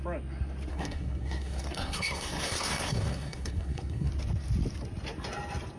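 Cut tree limbs rustling and crackling as the brush is handled, swelling about one and a half to two and a half seconds in, with a few dull knocks of a log being moved.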